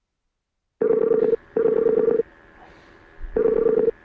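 Telephone ringing tone heard down the line while a call waits to be answered, coming in pairs of short rings with a pause between the pairs. The first second is silent.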